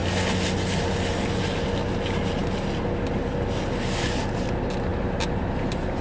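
Steady low hum of an idling car heard from inside the cabin, with a few brief rustles of a paper napkin about four and a half to five and a half seconds in.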